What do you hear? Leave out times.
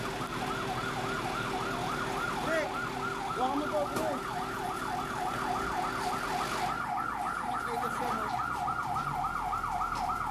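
Emergency-vehicle siren in a fast yelp.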